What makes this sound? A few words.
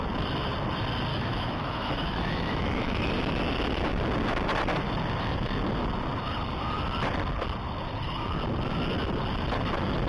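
RC car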